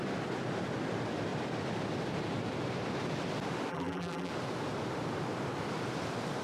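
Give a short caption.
Ocean surf: a steady wash of breaking waves.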